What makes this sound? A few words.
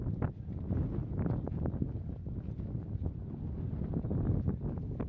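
wind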